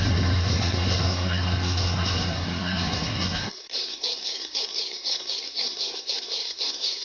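Model train running on its track: a loud low rumble that stops suddenly about three and a half seconds in, then a quieter, steady clickety-clack of wheels passing over rail joints.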